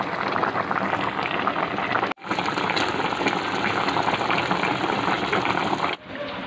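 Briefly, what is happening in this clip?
Chicken soup with greens boiling hard in a steel pot: a dense, steady crackle of bursting bubbles.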